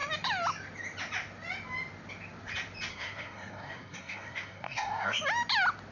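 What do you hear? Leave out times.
Indian ringneck parakeet (rose-ringed parakeet) making quick runs of short, gliding squawk-whistles.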